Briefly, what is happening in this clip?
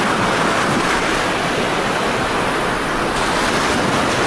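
Ocean surf.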